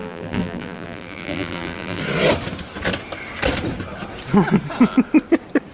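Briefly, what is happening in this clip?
Cardboard bicycle box being handled and worked on to make a cajon: a few sharp knocks and scrapes against the cardboard over street background noise.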